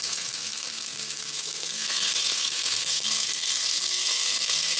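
Pieces of raw pork sizzling in hot vegetable oil in a kazan as more pieces are dropped in, the sizzle growing louder about two seconds in.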